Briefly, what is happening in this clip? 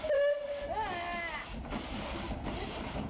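Steam locomotive Cb113 moving slowly.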